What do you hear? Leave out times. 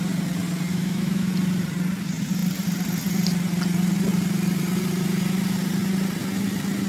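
A vehicle engine idling nearby, giving a steady low hum.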